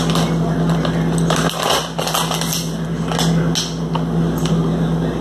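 Snack packages being handled and sorted: scattered crinkles, rustles and light taps of plastic packaging, over a steady low hum.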